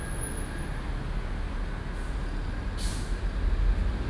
Aly., Ln., Sec., Heping E. Rd., Da’an Dist. - Walking in a small alley
Walking through the market, Walking in a small alley
Taipei City, Taiwan, July 2015